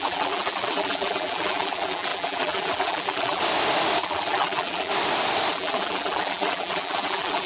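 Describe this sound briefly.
Multi-tiered waterfall cascading over rock into a shallow, rocky river: the steady, unbroken noise of falling water.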